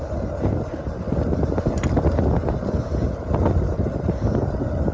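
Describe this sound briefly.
Wind buffeting the microphone: a loud, uneven rumble that rises and falls throughout, with a few sharp clicks scattered through it.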